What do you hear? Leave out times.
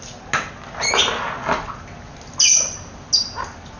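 Lovebirds calling in short, shrill chirps and squawks, scattered irregularly with a few louder calls, over the faint hiss of a garden hose spraying water onto a metal cage tray.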